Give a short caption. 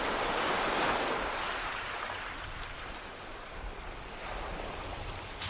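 Small waves washing up over a shingle beach.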